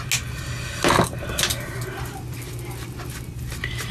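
Two short, sharp plastic clicks, about three-quarters of a second apart, as craft supplies such as a marker and ink pads are handled on the table, over a low steady room hum.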